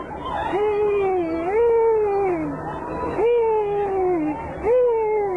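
A high-pitched voice making a string of long, drawn-out wails, about five in all, each sliding up at the start and falling away at the end.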